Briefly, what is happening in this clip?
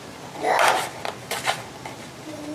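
Plastic blister pack and cardboard packaging of a new Sylvania headlight bulb being handled and pried open: scattered crinkles and clicks.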